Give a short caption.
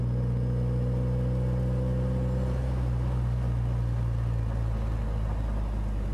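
1990 Mazda Miata's Rotrex-supercharged 1.8 litre four-cylinder, heard mostly as exhaust from a mic at the rear bumper. Its revs climb and drop several times.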